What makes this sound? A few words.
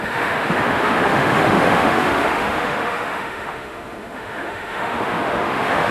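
ocean waves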